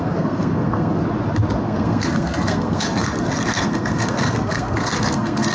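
X-Man Tornado V3 M magnetic 3x3 speedcube being turned very fast in a speedsolve: a dense, irregular run of quick plastic clicks and clacks that starts about two seconds in, after a single soft thump.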